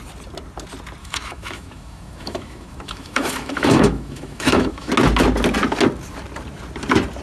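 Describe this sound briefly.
Hands fitting an LED headlight bulb and its wiring connector into a plastic headlight housing make scattered small clicks and rubbing.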